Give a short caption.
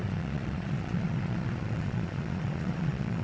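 Airliner's turbofan engines running at low taxi power, heard inside the passenger cabin as a steady, even rumble.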